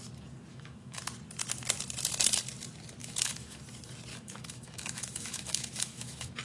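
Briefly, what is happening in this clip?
Hands handling jewelry and a crinkly wrapper on a marble board.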